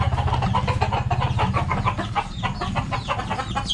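A motorcycle engine running, fading away about halfway through, while chickens cluck, with a short high chirp near the end.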